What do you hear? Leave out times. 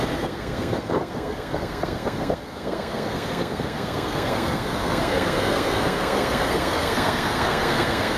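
Steady roar of Iguaçu Falls, heavy water pouring over the cliffs and churning in the river below, with wind noise on the microphone.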